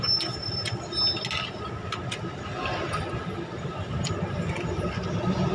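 Metal spoon clinking and scraping against a plate now and then while eating: a scatter of short, sharp clicks over a steady low background hum.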